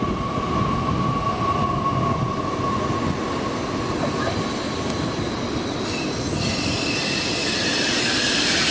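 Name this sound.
train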